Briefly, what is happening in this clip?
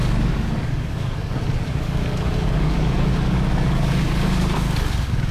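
Motor scooter engine running steadily at low speed, heard from on the bike with road and wind noise.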